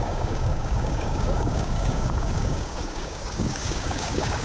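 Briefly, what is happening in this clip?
River water rushing and splashing around a kayak running small riffles, with wind buffeting the microphone.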